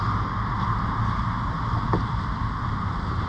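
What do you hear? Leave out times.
Steady wind rumble on the microphone over a kayak on calm water, with a few faint clicks.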